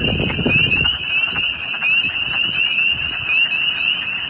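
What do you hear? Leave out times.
A dense chorus of spring peepers, many high, short rising peeps overlapping without a break, with wood frogs clucking more faintly beneath.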